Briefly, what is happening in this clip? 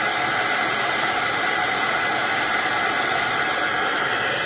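Handheld craft heat gun running steadily, a rush of air with a faint whine over it, drying wet glue on a paper page.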